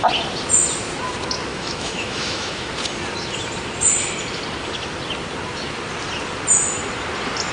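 A bird calls faintly over quiet open-air background, three short high-pitched chirps about three seconds apart.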